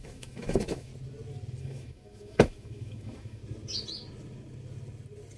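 Cloth suit pieces being handled and laid out: faint rustling, with a single sharp click about two and a half seconds in, over a low steady hum.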